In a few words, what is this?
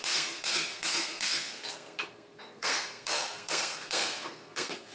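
hammer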